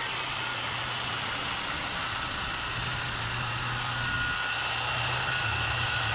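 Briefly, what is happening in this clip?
Handheld circular saw cutting across a reclaimed white oak board, running steadily under load as it trims off the board's rotten end.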